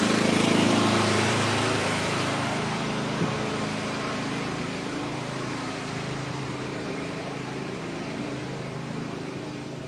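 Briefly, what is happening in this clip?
Steady low hum of background noise picked up by a phone's microphone as it is carried while walking.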